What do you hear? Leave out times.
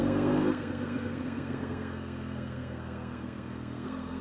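Motorcycle engine, heard through a helmet-mounted mic, accelerating hard.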